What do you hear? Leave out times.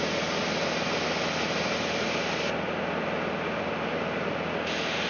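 Small propeller plane's engine droning steadily, heard from inside the cabin over a constant rush of air.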